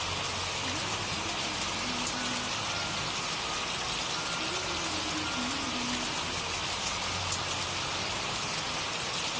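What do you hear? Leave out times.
Steady rain, an even hiss of rain falling on a surface, with faint low pitched sounds buried beneath it.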